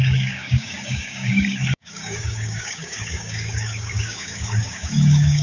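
Water of a shallow stream running and splashing around people wading and lifting a brush-pile fish trap and net. A low hum comes and goes, loudest near the start and again near the end.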